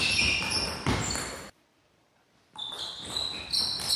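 Table tennis rally: the ball clicking off bats and table, with short high squeaks of players' shoes on the wooden floor. The sound drops away for about a second midway.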